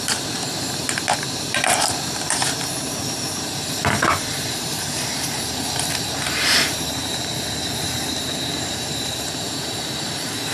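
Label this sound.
pot of bolts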